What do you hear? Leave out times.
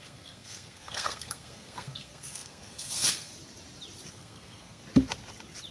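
Hands swishing and squeezing pumpkin leaves in a plastic basin of water.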